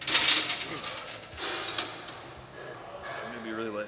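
Hard breaths and a clunk from a pec deck machine's weight stack, with a short voice sound near the end.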